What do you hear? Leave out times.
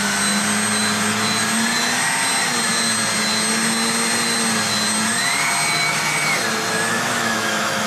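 Jimmy JV11 handheld anti-mite vacuum cleaner running continuously over a plush toy.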